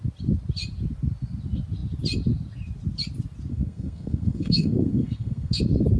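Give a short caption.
Barn swallows chirping.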